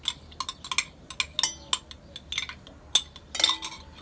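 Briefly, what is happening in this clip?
Steel spoon scraping and clinking against a glass bowl as mango pulp is scraped out into an aluminium pot.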